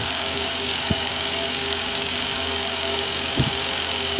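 Steady mechanical hum of a room fan running, with a few faint clicks and taps.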